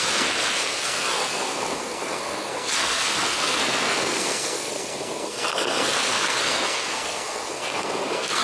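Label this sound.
ocean waves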